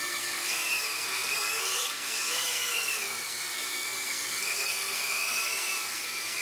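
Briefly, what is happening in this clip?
Shendrones GeyserPhobe cinewhoop drone flying, its motors and ducted propellers giving a high, steady whine whose pitch wavers as the throttle changes.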